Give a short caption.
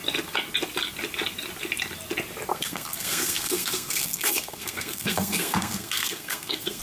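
Close-miked chewing of a tomahawk ribeye steak eaten off the bone: irregular mouth clicks and chewing noises throughout.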